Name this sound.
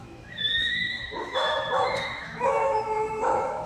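dog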